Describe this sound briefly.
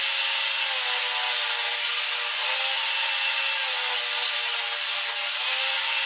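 Benchtop table saw running and ripping fir boards into strips.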